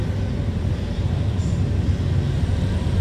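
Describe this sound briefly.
Steady low background rumble with faint handling noise as car parts are turned over in the hands.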